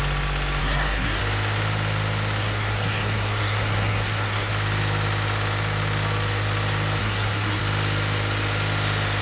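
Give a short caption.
Wado SS215 tracked snowblower's engine running steadily while the machine clears and throws snow.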